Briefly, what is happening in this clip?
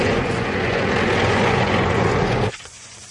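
Tracked military vehicle running, a steady engine drone mixed with the noise of its tracks.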